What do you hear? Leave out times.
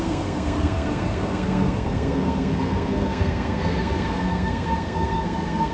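Kawasaki Heavy Industries C151 metro train pulling into the station and slowing down.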